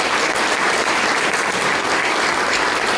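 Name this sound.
applause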